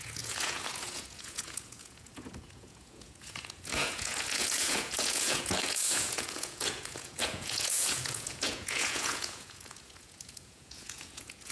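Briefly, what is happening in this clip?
Hands kneading, squeezing and stretching glossy slime full of small foam beads.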